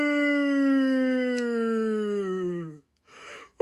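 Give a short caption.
A man's voice holding a long, loud wailing note that slowly falls in pitch.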